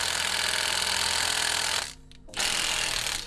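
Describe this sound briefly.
Milwaukee M18 cordless impact wrench hammering continuously on a nut, driving it along a bolt to press a wheel hub out of its steering knuckle.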